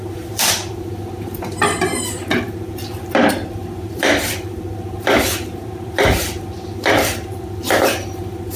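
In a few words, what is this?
knife chopping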